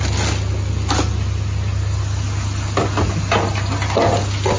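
Steady low hum of commercial kitchen equipment, with a few light knocks and clatters of metal kitchenware being handled, more of them in the second half.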